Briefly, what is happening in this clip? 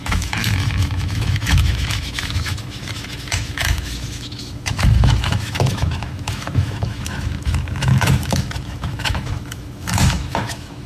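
The glued-in battery of a MacBook Pro Retina 13-inch A1502 being pried out of its case: adhesive tearing and crackling in short spells, with scattered clicks and scrapes.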